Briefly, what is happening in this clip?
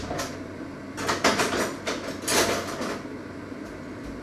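Kitchen handling noises.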